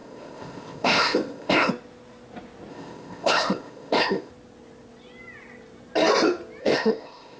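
A man coughing in three bouts of two coughs each, a bout every two to three seconds. The coughs are put on deliberately, faked as a sign of a sore throat.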